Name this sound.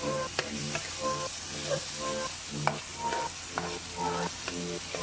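frying pan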